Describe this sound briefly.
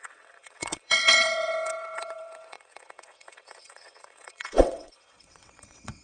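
Small clicks and taps of a screwdriver working screws out of a plastic cordless-drill housing.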